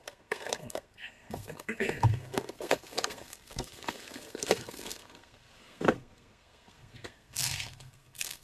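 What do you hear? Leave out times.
Plastic shrink-wrap being torn off trading-card hobby boxes, with plastic and foil wrappers crinkling as they are handled: irregular rips and rustles with frequent sharp crackles.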